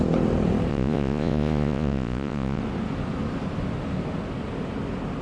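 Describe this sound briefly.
Street traffic.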